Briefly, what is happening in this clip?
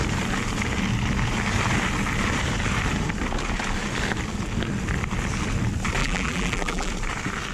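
Mountain bike running fast down a gravel trail: a steady rush of tyre noise and wind buffeting the camera's microphone, with scattered short knocks from bumps.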